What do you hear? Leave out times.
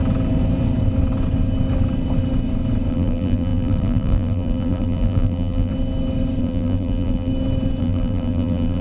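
Heavy vehicle's diesel engine running steadily under way, heard from inside the cab.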